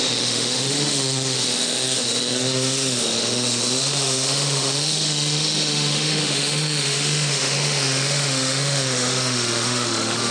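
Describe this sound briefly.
International Harvester 1455 XL tractor's six-cylinder diesel engine pulling a weight-transfer sled flat out, a loud, steady, labouring note.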